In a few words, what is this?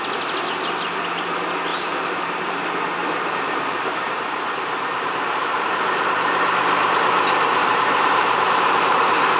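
diesel locomotive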